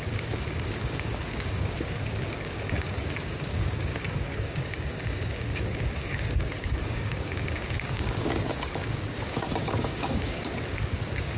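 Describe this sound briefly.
Chicken pieces sizzling steadily in a skillet on a wood stove, with a few sharp knocks from the pan.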